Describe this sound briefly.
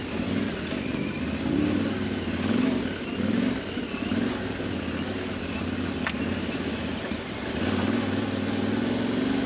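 Adventure motorcycle's engine pulling in a low gear along a rough dirt track, the revs rising and falling as the throttle opens and closes.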